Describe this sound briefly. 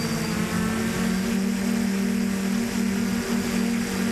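DJI Flamewheel 450 quadcopter's four brushless motors and propellers, heard from a camera mounted on the frame, giving a loud, steady multi-tone hum. The pitch steps up and down several times as the motors change speed to steer and hold the aircraft in flight.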